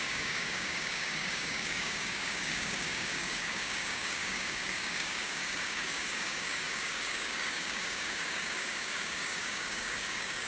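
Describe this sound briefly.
Heavy rain pouring steadily onto dense tree foliage and the ground, an even, unbroken hiss.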